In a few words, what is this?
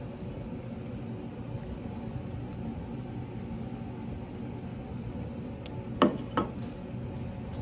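glass flask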